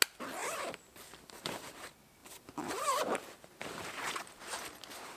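A zipper pulled in a few short strokes, after two sharp clicks near the start.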